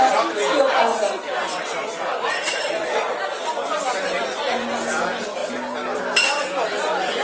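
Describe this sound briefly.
Bar crowd chattering, many voices overlapping, with glasses clinking sharply now and then.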